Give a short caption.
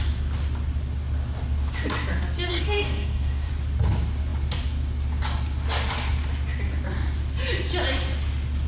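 A pit bull moving on a leash on a rubber training floor, with a few dull thuds.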